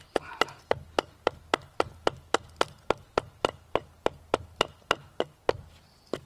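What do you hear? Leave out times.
Small hatchet, choked up near the head, chopping short quick strokes into the inner edge of a split log quarter.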